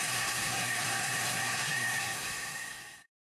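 Steady machine hum with faint high, steady whine tones from the leak-test bench equipment. It fades out about two and a half seconds in.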